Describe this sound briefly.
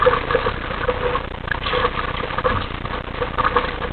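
Sea water lapping and slapping against the plastic hull of an RTM Mambo sit-on-top kayak as it moves through light chop: a continuous, irregular patter of small splashes.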